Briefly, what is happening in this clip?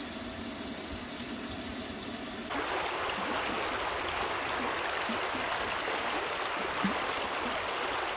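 Steady rushing of a flowing stream.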